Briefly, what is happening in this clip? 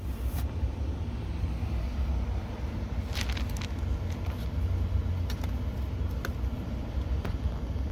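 Low, steady rumble of a pickup truck's engine idling, heard from inside the cab, with scattered sharp clicks and knocks from interior trim being handled as the rear centre armrest is folded down.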